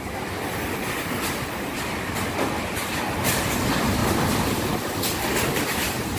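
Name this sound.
wind and rain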